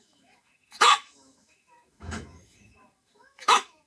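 Yorkshire terrier giving two short, sharp barks, one about a second in and one near the end, with a softer low sound between them. These are demand barks, the dog urging its owner to come to bed.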